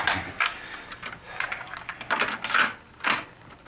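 A string of irregular sharp clicks and knocks from something being handled by hand, the loudest two close together about three seconds in.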